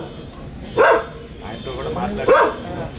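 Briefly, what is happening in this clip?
A dog barking.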